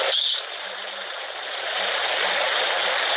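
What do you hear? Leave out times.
Steady hiss of white-noise static from a Necrophonic ghost-box app session, played back from a recording.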